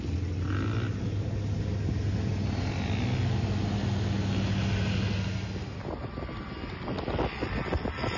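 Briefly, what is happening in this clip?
Engines of off-road vehicles running and revving on sand: a steady, loud engine drone that rises and falls in pitch now and then.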